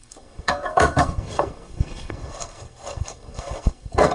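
Light clicks and scraping as a soldering iron is handled against its metal spiral stand, then a louder clink about four seconds in as the iron is set into the stand.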